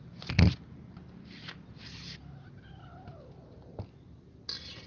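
A cat meowing, one faint drawn-out call falling in pitch about three seconds in. A loud sharp knock about half a second in, with a few shorter clicks and rustles later.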